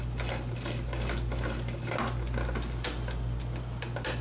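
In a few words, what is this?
light switch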